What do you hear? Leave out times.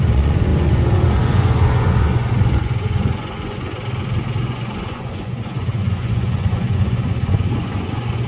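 Motorcycle tricycle's engine running, heard from inside the sidecar, with the engine note and loudness rising and falling as it rides through traffic. Other motorcycles are passing alongside.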